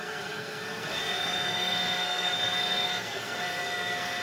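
A small electric motor whining steadily, its pitch stepping up about a second in and dipping slightly around three seconds in.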